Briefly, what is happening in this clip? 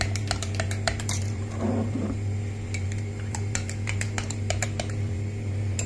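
Metal spoon stirring in a vessel, clinking quickly against its side in long runs of rapid clicks with a couple of short pauses, over a steady low hum.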